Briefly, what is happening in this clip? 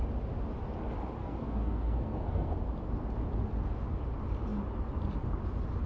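Wind buffeting the microphone of a chest-mounted action camera on a moving bicycle: a steady, flickering low rumble mixed with rolling road noise.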